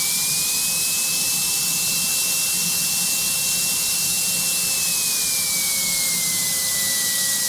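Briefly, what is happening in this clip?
Single-engine light aircraft's piston engine running at taxi power in the cockpit.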